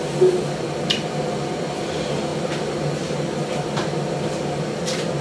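A steady mechanical hum, with a few faint clicks and handling noises over it.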